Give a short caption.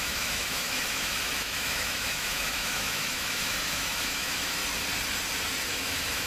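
Wet wire drawing machine with rolling cassette dies running at steady speed: a continuous mechanical hiss and whir with a few faint steady high-pitched tones.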